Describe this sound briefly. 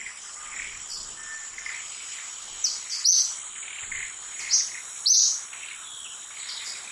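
Forest ambience: a steady high-pitched insect drone.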